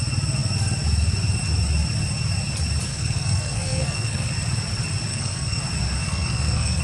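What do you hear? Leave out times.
Outdoor ambience.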